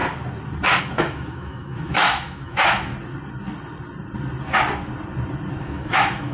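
Kitchen knife chopping down onto a cutting board: about seven single, sharp chops, irregularly spaced, the loudest around one and a half to two and a half seconds in.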